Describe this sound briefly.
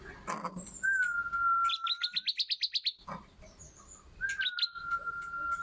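Ciblek (bar-winged prinia) singing.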